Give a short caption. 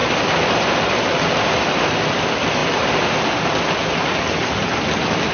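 Heavy, steady downpour falling on woodland trees. A few sharp ticks of nearby drops stand out now and then.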